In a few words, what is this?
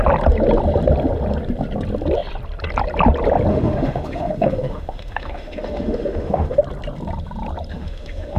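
waves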